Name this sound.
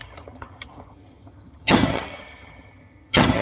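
gunshot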